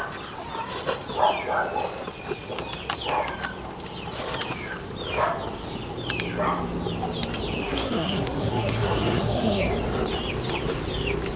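Birds chirping and calling again and again in short notes that fall in pitch, with a low steady hum building up from about halfway through.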